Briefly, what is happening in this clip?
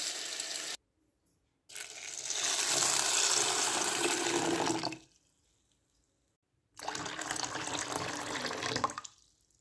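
Tap water pouring into a steel bowl of tapioca (sago) pearls to rinse them.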